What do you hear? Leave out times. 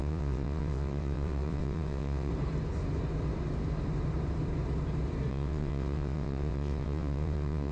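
Steady low cabin roar inside an Airbus A320 in flight: engine and airflow noise heard through the fuselage, with a faint steady whine.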